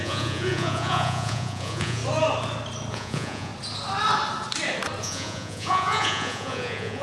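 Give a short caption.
A basketball bouncing and players' footsteps during a game, with players and spectators calling out and talking.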